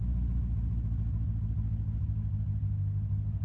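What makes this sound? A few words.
car engine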